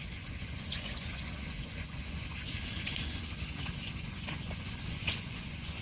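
Outdoor background sound: a steady high drone with short high chirps every second or so over a low rumble. A few faint clicks come through, the sharpest about three seconds in.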